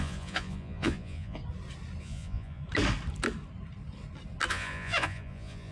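A vintage felling axe chopping into a wooden log at a knot: three heavy blows about three and a half seconds apart, with lighter knocks between.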